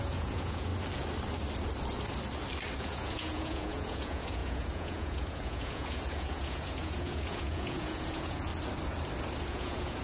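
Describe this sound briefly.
Heavy rain beating on the building and its glass entrance doors, a steady rush with a low rumble underneath.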